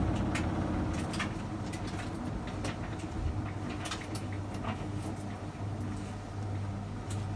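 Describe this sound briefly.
Scattered light clicks and taps of a rubber valve cover gasket and metal valve cover being handled and fitted, over a steady low hum.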